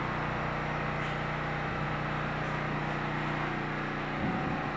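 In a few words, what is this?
machine hum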